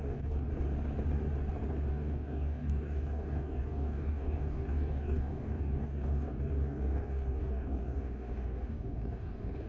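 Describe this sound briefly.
Land Rover Defender 90's Td5 five-cylinder turbo-diesel driving on a dirt track, a steady low rumble.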